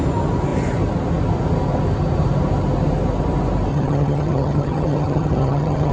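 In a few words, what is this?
subway train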